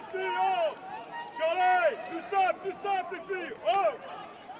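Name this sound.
shouting voices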